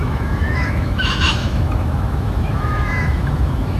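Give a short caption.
Wild birds calling in scattered short bursts, some trilled.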